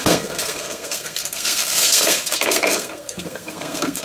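A ceramic mug knocks once, sharply, about a quarter second in. A person then sips and splutters breathily from it over the sink, clearing cinnamon from the mouth.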